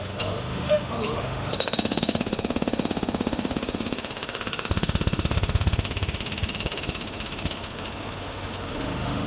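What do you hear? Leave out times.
Jackhammer breaking up cracked asphalt.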